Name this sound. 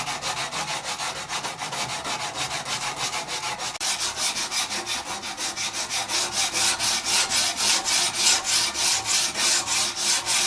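hand file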